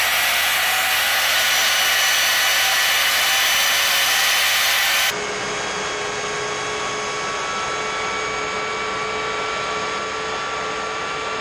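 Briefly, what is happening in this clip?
Westinghouse J34 turbojet running at part throttle: a high turbine whine over rushing air, its pitch slowly rising.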